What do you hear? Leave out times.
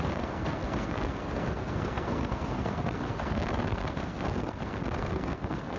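Steady loud rushing hum of the refrigeration units of glass-door beverage coolers, their compressors and condenser fans running.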